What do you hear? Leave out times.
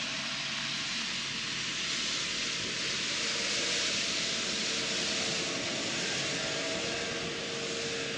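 Rain pattering on an umbrella.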